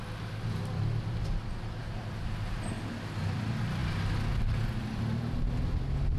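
Tuk-tuk engine running as the three-wheeler drives along a street, heard from the open passenger cab, with its note shifting up and down with the throttle, amid surrounding traffic noise.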